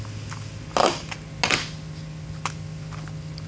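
A utensil scraping and tapping in a disposable aluminium foil pan while dry cake mix is spread out: two short scratchy scrapes, about half a second in and again just under one and a half seconds in, with a few faint clicks, over a steady low hum.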